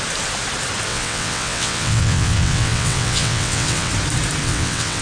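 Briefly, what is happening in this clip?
Steady rain with two low rumbles of thunder.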